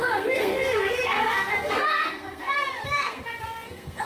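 Several children talking and calling out over one another, with high excited voices loudest about two seconds in.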